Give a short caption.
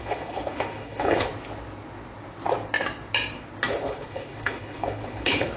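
Wooden spatula stirring garlic and sliced onion in hot oil in a rice cooker's inner pot, knocking and scraping against the pot in frequent irregular taps, over a faint sizzle and a steady low hum.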